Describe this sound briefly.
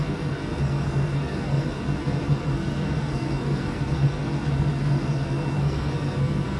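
Air conditioner running: a steady low hum with fainter even tones above it.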